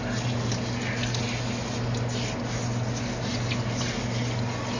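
Water running from a kitchen faucet's pull-out sprayer, spraying and splashing over a wet puppy into a stainless steel sink as it is rinsed, with a steady low hum underneath.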